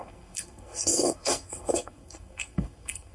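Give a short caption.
Close-up mouth sounds of eating rice and mutton curry by hand.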